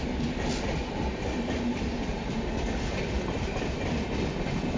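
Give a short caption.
Express passenger train of LHB coaches running through a station at speed.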